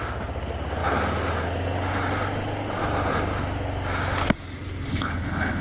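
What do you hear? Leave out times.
Kawasaki motorcycle engine running steadily under way, heard from a microphone inside the rider's helmet with a light hiss of wind.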